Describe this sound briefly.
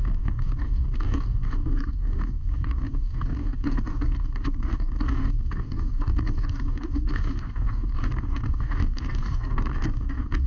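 Chevrolet Colorado ZR2 pickup driving steadily on a gravel dirt road, heard from inside the cab: a constant low rumble of tyres and drivetrain with many small gravel ticks.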